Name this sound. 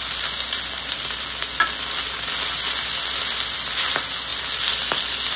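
griddle frying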